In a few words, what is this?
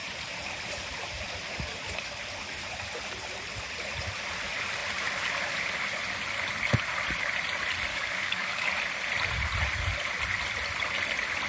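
running water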